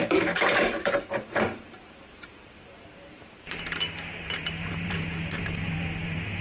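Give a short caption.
Light metallic clicks and clinks of an aluminium bearing plate and shaft coupling being handled and set in place on top of a milling machine's column.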